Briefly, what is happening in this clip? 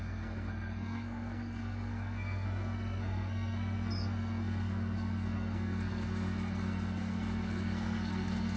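Heavy diesel engine running steadily.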